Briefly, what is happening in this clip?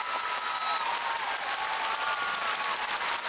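Large audience applauding steadily, with faint held, wavering tones running beneath the clapping.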